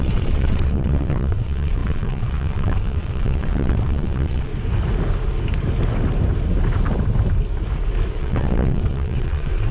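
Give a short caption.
Wind buffeting a GoPro Hero 7's microphone on a moving bicycle: a loud, steady rumble that rises and falls with the gusts.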